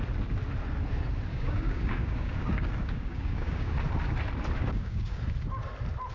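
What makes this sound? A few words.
wind noise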